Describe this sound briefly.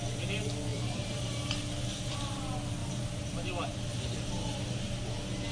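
Meat and vegetables sizzling on a teppanyaki griddle, with a metal spatula scraping and tapping on the steel now and then. A steady low hum and background restaurant chatter run underneath.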